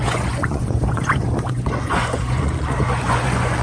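Sea water lapping and splashing around a kayak, with wind on the microphone and a steady low hum underneath.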